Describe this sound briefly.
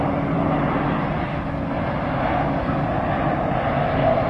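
An airliner's engines near the runway: a steady rumble that grows slowly louder as the plane comes closer.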